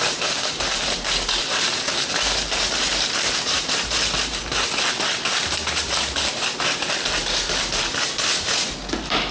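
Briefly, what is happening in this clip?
Aluminium hair foil crinkling and rustling as sheets are handled and folded during foil highlighting.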